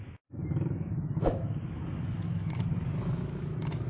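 Street traffic: motorcycle and car engines running steadily as they pass on a wet road. Partway through there is a brief knock, and a couple of small clicks come near the end.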